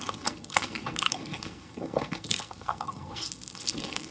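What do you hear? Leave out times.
Close-miked chewing and biting of a whole pizza rolled up in one piece, with its cream cheese crust: a continuous run of small mouth clicks, smacks and crunches as bites are taken and chewed.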